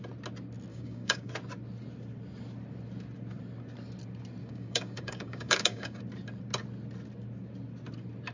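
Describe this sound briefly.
Pliers working the plastic radiator drain petcock of a Dodge Charger SRT Hellcat, giving scattered sharp clicks and scrapes over a steady low hum.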